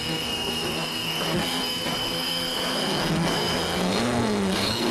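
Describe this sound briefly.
RC model plane's motor and propeller running under load, heard from an onboard camera under the wing with heavy wind rush over the microphone.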